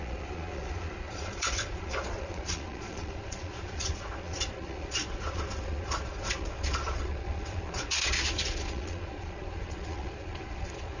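Budgerigar cracking and husking seed from a hand: a run of small, sharp clicks, with a louder cluster about seven and a half seconds in.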